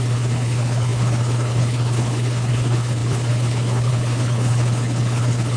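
A steady low hum with a faint hiss above it, unchanging, with no other sound.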